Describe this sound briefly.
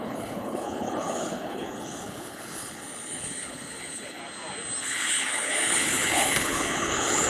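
Small jet turbine of a radio-controlled L-39 Albatros model jet running with a high whine.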